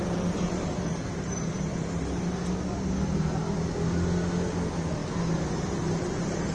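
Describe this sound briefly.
Steady low drone of a running engine or motor.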